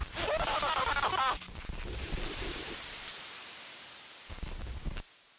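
A loud rushing noise, with a wavering, warbling tone about half a second in. The noise fades away, then a short burst of noise near the end cuts off abruptly.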